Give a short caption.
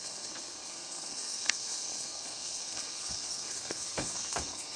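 Steady high-pitched insect chorus, with a few scattered knocks from a horse shifting its hooves on a trailer floor.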